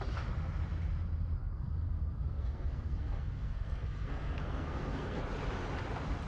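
BMW 7 Series sedan running and pulling away, a steady low engine rumble with engine and tyre noise building over the second half and then cutting off just before the end. A brief knock sounds near the start.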